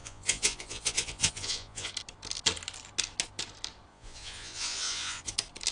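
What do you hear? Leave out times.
Hobby side cutters snipping plastic model-kit parts off their runners, with the parts clicking and snapping as they are handled and fitted together.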